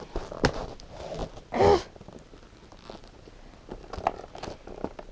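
Plastic and cardboard model-train packaging being handled and pried at: crinkling and rustling with scattered sharp clicks, and one louder, brief sound a little over one and a half seconds in.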